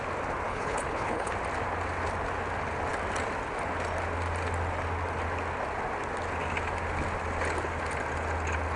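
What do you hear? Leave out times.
Steady rolling noise of a bicycle ridden along a herringbone brick-paved path.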